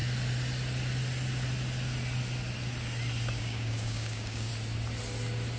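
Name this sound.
engine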